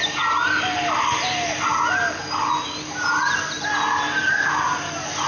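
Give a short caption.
Rhythmic chorus of animal calls.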